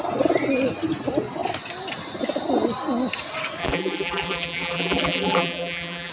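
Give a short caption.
Madrasi pigeons cooing in a loft, low wavering calls one after another.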